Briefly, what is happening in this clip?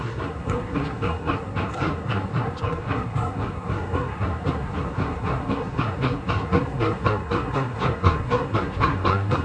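Replica 1860s 4-4-0 steam locomotive No. 17 'York' working toward the listener: a steady quick beat of exhaust chuffs that grows louder as it nears.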